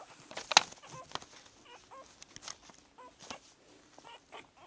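Day-old English Springer Spaniel puppies squeaking and grunting as they root at their mother's belly to nurse, in many short chirp-like squeaks. A sharp click a bit under a second in.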